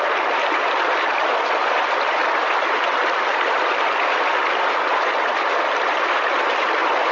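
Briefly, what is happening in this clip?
Small woodland stream pouring over rocks and a fallen log into a shallow pool: a steady, unbroken rush of running water.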